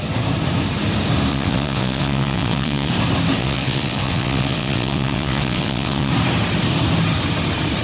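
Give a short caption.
Electric double-deck passenger train passing close by.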